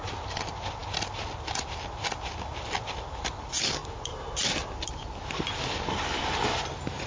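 Ferro rod struck with a scraper into a tinder bundle of dry leaves and birch bark: two sharp scraping hisses about a second apart, the second sending sparks that light it. The tinder then catches with a soft rush and crackle, over small ticks and crackles from handling the dry tinder.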